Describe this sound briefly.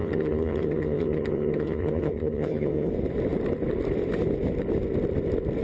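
Wind rushing over a Garmin VIRB action camera's microphone on a bicycle descending at about 40 km/h. It is a steady, loud, low wind noise with no breaks.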